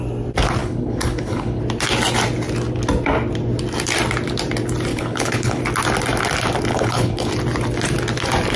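Clear plastic packaging of a ham steak crinkling and tearing as it is opened by hand and the ham is pulled out, in short irregular crackles. A sharp knock comes about half a second in and another strong crackle about three seconds in.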